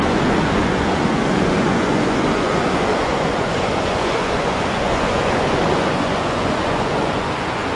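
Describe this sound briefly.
Atlantic surf washing onto the beach.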